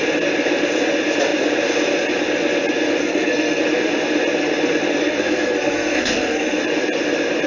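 Glass electric kettle heating water: a steady rushing noise as it works toward the boil, with two faint light clicks, one near the start and one near the end.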